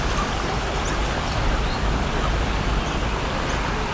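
Steady outdoor city ambience: an even wash of noise over a low rumble, with a few faint short high chirps.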